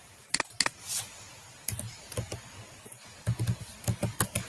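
Typing on a computer keyboard: two sharp clicks about half a second in, then a run of key presses that comes thicker over the last second and a half.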